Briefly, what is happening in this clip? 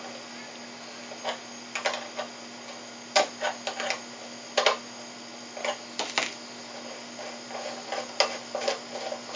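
Irregular metal clicks and clinks of a metal tortilla press being assembled by hand, its lever handle fitted and worked into place at the hinge. A faint steady hum runs underneath.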